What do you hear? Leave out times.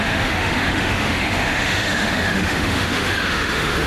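ICE high-speed train passing through a station at speed.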